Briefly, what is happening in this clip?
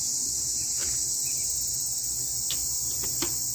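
Steady high-pitched chorus of insects such as crickets.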